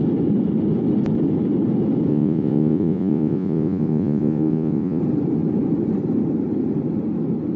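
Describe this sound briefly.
Airliner turbofan engines and the runway roll, heard from inside the cabin as a loud, steady roar.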